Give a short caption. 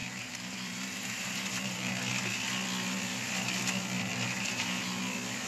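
Electric portable drum concrete mixer running, its motor humming steadily while gravel and wet concrete tumble in the turning drum.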